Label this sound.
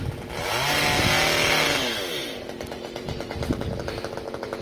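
chainsaw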